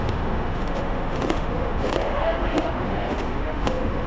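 A person chewing a crisp fried chip close to the microphone, with a few sharp crunches spread through the chewing, over a faint murmur of voices.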